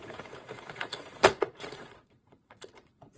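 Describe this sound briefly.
Hand-cranked plastic circular knitting machine knitting a row, its needles clicking rapidly in a steady run, with one louder click a little before it stops.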